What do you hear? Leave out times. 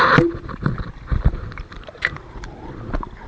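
Pool water lapping and splashing at a camera held at the water's surface.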